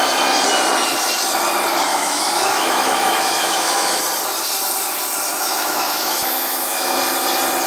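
1/12-scale T150K RC tractor pulling a heavy load of about 80 kg in low gear. Its drive motor and gears make a steady mechanical whine, mixed with the rubbing scrape of the towed load dragging across the tile floor.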